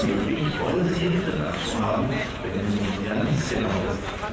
dahlwitz-hoppegarten: galopprennbahn - the city, the country & me: racecourse, courtyard
award ceremony for the forth race ("preis von abu dhabi")
the city, the country & me: may 5, 2013